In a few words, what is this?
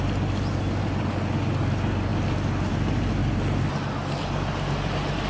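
boat engine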